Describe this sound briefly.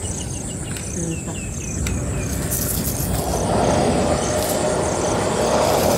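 Outdoor field ambience.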